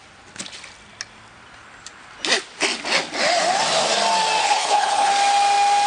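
Traxxas Spartan RC speed boat's brushless electric motor on a 4S LiPo: a few short throttle bursts about two and a half seconds in, then a high whine that rises in pitch and holds steady as the boat runs flat out, over a hiss of spray.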